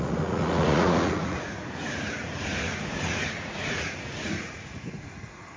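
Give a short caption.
Express passenger train hauled by a Siemens Vectron electric locomotive (X4E-626) passing at speed.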